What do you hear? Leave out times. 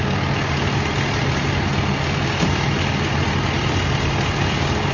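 Fire engine's diesel engine idling steadily.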